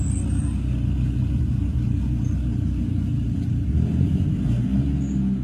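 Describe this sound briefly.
Tuned Volkswagen Golf's engine and exhaust running steadily at low revs as the car creeps forward.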